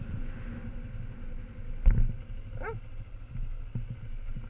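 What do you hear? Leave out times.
Kawasaki Ninja 250R's parallel-twin engine running under a rider at low street speed.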